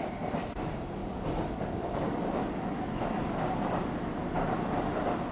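Passenger train running, a steady rumble with rail noise.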